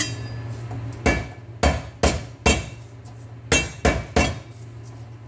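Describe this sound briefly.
Chinese cleaver striking garlic cloves on a wooden chopping board.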